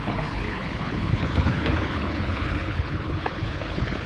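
Steady low rumble of wind buffeting a phone microphone outdoors, with a few faint clicks.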